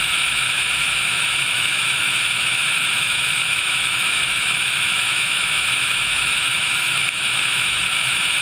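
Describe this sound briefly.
Steady rushing noise of a Sikorsky HH-60 Pave Hawk helicopter in flight, its engines and rotor mixed with airflow over a camera mounted on the outside of the airframe.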